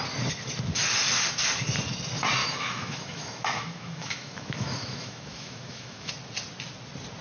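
A short burst of aerosol hairspray about a second in, a hiss lasting about half a second. After it come faint rustling of hair and a few soft clicks as the hair is worked with a comb.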